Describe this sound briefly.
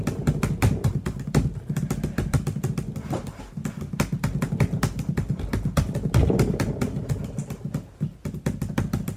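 Rapid, frantic one-finger tapping on a laptop keyboard.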